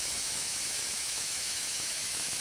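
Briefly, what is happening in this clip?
Stovetop pressure cooker blowing off steam through its weighted whistle valve: a loud, steady, high hiss. This is one of the cooker's 'whistles', the sign that it has reached full pressure.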